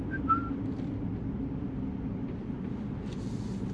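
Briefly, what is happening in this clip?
Steady low hum of a pickup truck driving downhill.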